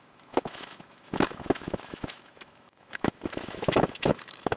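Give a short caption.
Irregular clicks, knocks and scrapes of CV-axle parts and hand tools handled on a wooden workbench during reassembly of the axles.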